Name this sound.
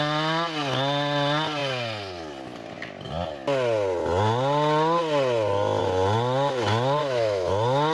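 chainsaw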